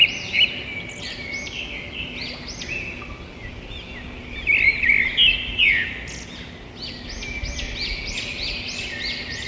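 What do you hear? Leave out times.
Small birds chirping in repeated bursts of quick, high notes, over a faint steady hum.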